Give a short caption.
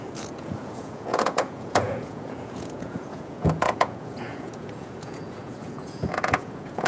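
Scattered metallic clicks, knocks and short scrapes of a filter wrench and hands working a tight spin-on engine oil filter loose on a grader's engine.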